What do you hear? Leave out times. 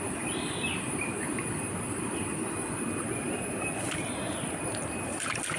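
Streamside outdoor ambience: a steady high insect drone and a bird repeating short falling calls.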